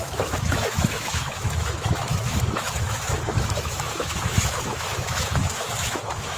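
Wind buffeting the microphone in uneven low gusts, over a steady wash of moving water.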